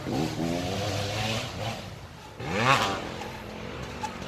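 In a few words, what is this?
ATV engine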